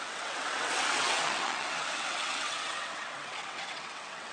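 A motor vehicle passing close by on the street. Its tyre and engine noise swells to a peak about a second in, then fades away.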